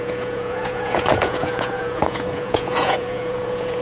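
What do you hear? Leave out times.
A steady, single-pitched whine, joined by a few short sharp clicks and knocks.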